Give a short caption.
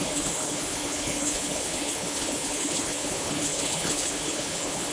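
Iwata spray gun hissing with compressed air as clear coat is sprayed.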